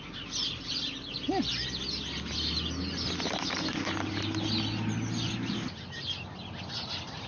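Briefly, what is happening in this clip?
Small birds chirping busily and continuously.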